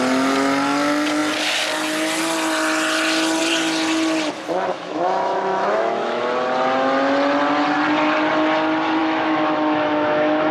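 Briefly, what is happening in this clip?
Turbocharged 2JZ inline-six in a Honda drag car at full throttle.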